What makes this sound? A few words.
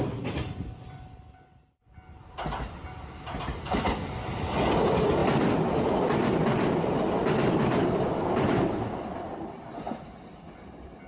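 train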